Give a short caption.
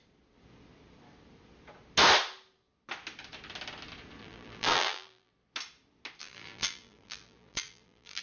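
Compact semi-automatic pistol fired one shot at a time in an indoor range.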